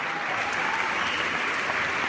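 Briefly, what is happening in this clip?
Audience applauding, a dense and steady clapping throughout.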